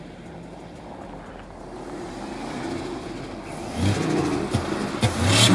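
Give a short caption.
Turbocharged 5.4-litre V8 of a 2003 Ford F-150 revving up and down in repeated bursts while the rear wheels spin on snow during two-wheel-drive donuts, with a steady hiss of spinning tyres underneath.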